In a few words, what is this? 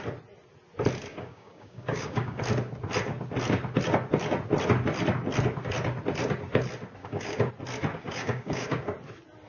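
ratchet wrench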